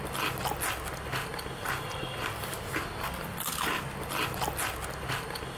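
Crispy deep-fried onion rings being bitten and chewed, making an irregular run of crisp crunches.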